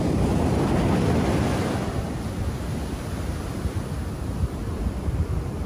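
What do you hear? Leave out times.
Ocean surf breaking and washing up a sand beach, a steady rush of water with wind on the microphone.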